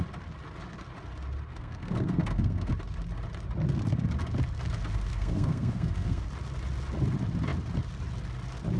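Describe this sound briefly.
Heavy rain drumming on a Peugeot 408's roof and windshield, heard from inside the cabin.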